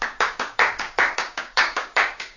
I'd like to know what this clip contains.
Sound effects > Human sounds and actions
Applause walking around room 3
Applaud, Applauding, Applause, AV2, clapping, FR-AV2, individual, indoor, NT5, person, Rode, solo, Solo-crowd, Tascam, XY